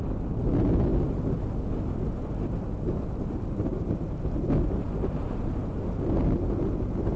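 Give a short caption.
Loud, steady wind buffeting on the microphone of a camera riding on a moving motorcycle at road speed, with the motorcycle's engine running underneath.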